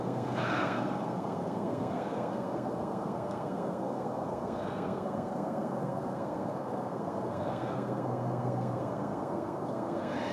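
A person breathing close to the microphone, a soft breath every two to three seconds over a steady hiss.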